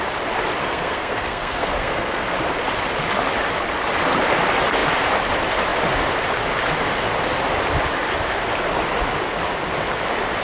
waves, wind, some bird sounds. warm winter day.
recorded with H2n, 2CH, handheld
Svealand, Sverige, 19 January 2020